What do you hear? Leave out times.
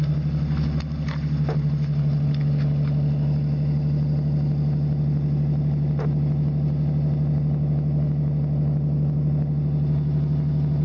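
Ford Mustang 4.0-litre V6 exhaust idling steadily through dual exhaust tips.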